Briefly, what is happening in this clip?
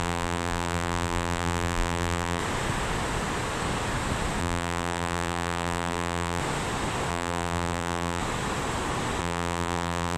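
Floodwater pouring down the concrete spillway of the Srisailam Dam: a loud, steady rush of water that does not let up.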